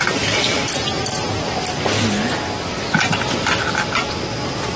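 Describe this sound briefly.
Sparse, faint clicks and taps of hands and bangles against stainless steel bowls as two people eat rice by hand.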